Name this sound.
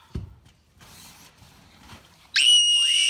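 scream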